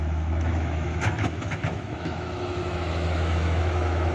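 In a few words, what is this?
excavator engine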